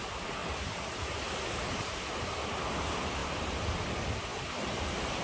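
Ocean surf washing steadily onto the shore, with a breeze buffeting the microphone in low gusty rumbles. The wash swells a little about halfway through.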